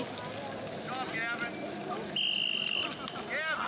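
A sports whistle gives one short, steady, high-pitched blast of about half a second, a little past halfway through.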